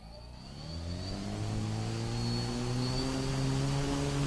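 Brushless motors of a tricopter (Emax XA2212 980 kV) spinning their propellers up: a whine that rises in pitch over about the first two seconds, then holds steady and loud, heard close up from the camera on board.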